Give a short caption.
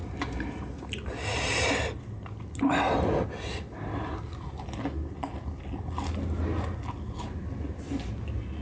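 A man breathing hard through the mouth close to the microphone.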